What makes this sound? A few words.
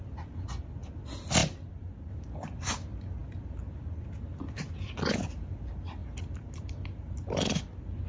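puppy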